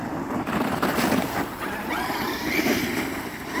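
Traxxas X-Maxx 8S radio-controlled monster truck driving, its electric motor giving a wavering whine over a steady noisy hiss.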